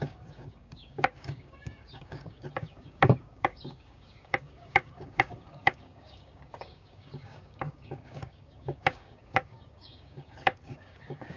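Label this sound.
knife chopping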